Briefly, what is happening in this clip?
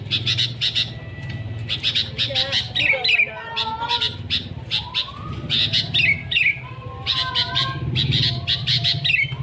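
Sooty-headed bulbul (kutilang) singing: bursts of rapid sharp chirps mixed with short whistled notes that slide up and down, over a steady low hum.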